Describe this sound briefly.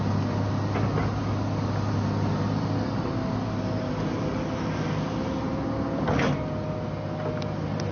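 Tracked hydraulic excavator's diesel engine running steadily under load while it digs, with a wavering whine over it. Several sharp knocks.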